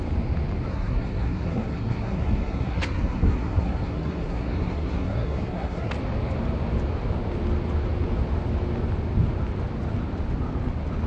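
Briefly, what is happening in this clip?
City street noise of traffic running by, with wind rumbling on the microphone.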